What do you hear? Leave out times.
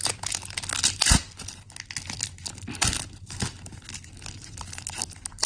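Foil wrapper of a Pokémon HeartGold SoulSilver booster pack being torn open and crinkled by hand, in irregular crackling bursts with a few sharp clicks.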